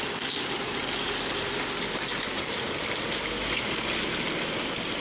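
Steady rain falling on pavement and parked vehicles, a constant hiss with scattered small drop ticks.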